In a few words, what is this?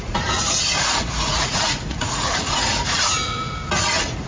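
pizza peel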